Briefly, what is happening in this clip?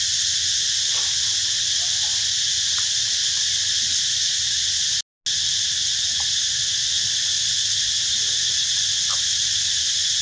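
Steady, high-pitched chorus of insects buzzing without a break, with a few faint clicks.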